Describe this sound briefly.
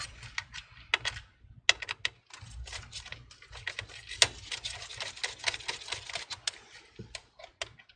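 Quick, irregular clicking and rattling with a few brief pauses: hands and a screwdriver working the AIO water cooler's pump head as it is screwed down onto the CPU.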